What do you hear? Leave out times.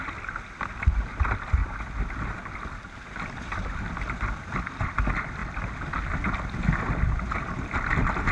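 River water rushing through shallow rapids and splashing against a kayak's bow, a steady surging hiss, with wind rumbling on the microphone.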